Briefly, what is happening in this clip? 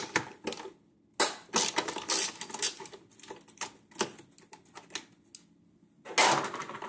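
Socket ratchet clicking in short runs as a bolt is worked loose, with scattered knocks and clatter of metal tools.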